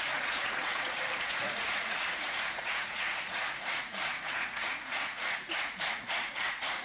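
Audience applauding, the dense applause thinning about three seconds in into steadier clapping at about three claps a second.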